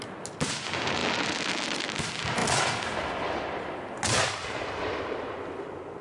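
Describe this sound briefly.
Professional display fireworks going off in quick succession: sharp launch thumps and aerial shell bursts with crackle trailing after them.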